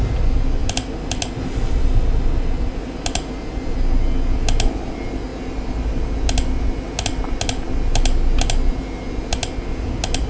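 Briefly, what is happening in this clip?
Clicks of a computer keyboard and mouse, coming irregularly and often in quick pairs, over a low steady hum.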